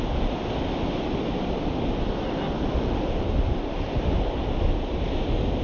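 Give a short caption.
Wind buffeting the microphone over a steady wash of sea surf on a stormy shore, a constant low rumbling noise with no break.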